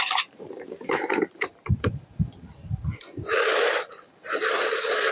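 Rustling and crackling handling noise: scattered small clicks and crunches, then a steadier rustling from about three and a half seconds in.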